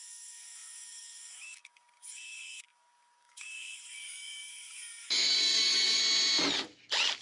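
Cordless 20-volt drill driving a 3/16-inch bit into the white plastic housing of a motorcycle fuel pump, to drill a bypass hole past the clogged internal filter. The motor whines in several trigger pulls, stopping briefly about two and three seconds in, then runs louder for over a second and ends with two short blips.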